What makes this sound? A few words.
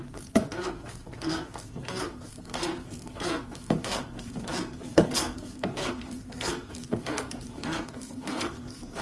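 ratchet wrench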